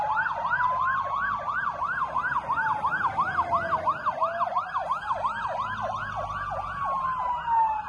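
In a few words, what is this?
siren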